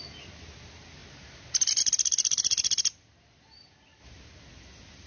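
Small pied woodpecker (pelatuk sampit) giving its 'tembakan' rattle: a loud, high, fast burst of about twenty notes, roughly fifteen a second, lasting just over a second, starting about two seconds in.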